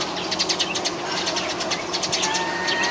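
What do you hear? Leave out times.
Honeybees humming steadily around the hive entrance.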